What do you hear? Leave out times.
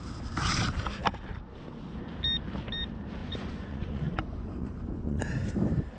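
A metal-detecting pinpointer beeping at one high pitch over a freshly dug hole.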